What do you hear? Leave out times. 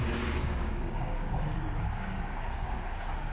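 Street traffic.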